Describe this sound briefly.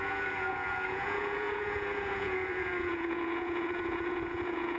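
Sport motorcycle engine running hard at speed, its pitch falling and rising with the throttle.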